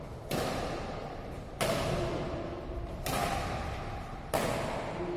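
Badminton racket strikes on a shuttlecock: four sharp hits at an even pace, about 1.3 seconds apart, each echoing in a large hall.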